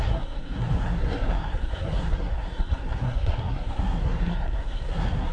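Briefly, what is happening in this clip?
Speedboat running fast over open sea: a loud, steady, low roar of engine, rushing water and wind on the microphone.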